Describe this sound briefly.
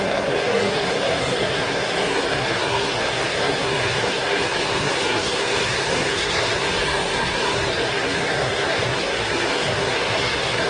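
EP1M electric locomotive and its passenger coaches passing close by: a loud, steady rush of wheels running on the rails.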